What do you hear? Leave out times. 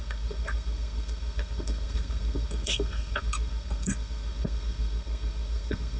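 Sparse small clicks and taps from tools handling the phone's internal parts during disassembly.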